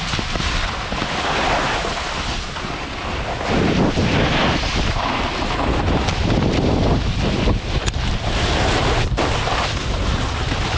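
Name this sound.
wind, skis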